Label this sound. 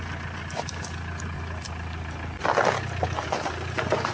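car engine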